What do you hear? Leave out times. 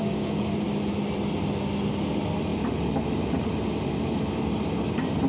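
Crawler excavator's diesel engine running steadily with a constant low hum, with scattered metallic clanks and rattles as the machine tracks and works its arm.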